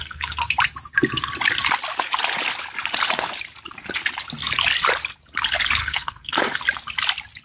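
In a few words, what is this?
splashing fish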